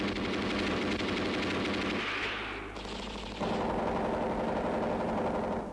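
Rapid machine-gun fire rattling almost without pause, with a brief break near the end.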